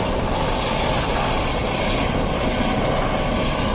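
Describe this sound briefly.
Helicopter lifting off and climbing away, its rotor and turbine noise loud and steady.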